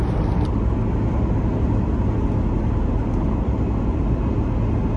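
A car driving along: steady road and engine noise heard from inside the cabin, without changes or sudden sounds.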